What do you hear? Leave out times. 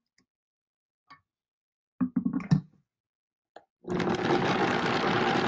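Countertop blender: a few knocks and clicks as the lid is set and the jar handled.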